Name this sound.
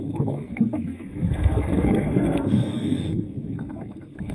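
underwater bubbles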